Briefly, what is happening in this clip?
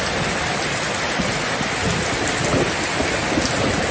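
Steady rain falling, with rolling thunder rumbling low underneath it at times.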